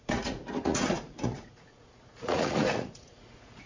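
Metal parts of a Ford 6R80 automatic transmission being handled on a workbench: a sudden clunk, a few quick knocks, then a longer scraping sound about two and a half seconds in.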